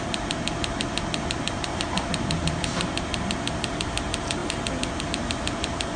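PiezoWave Vet piezoelectric shockwave applicator firing a steady train of sharp clicks, about four a second, as it delivers shockwave therapy pulses to a dog.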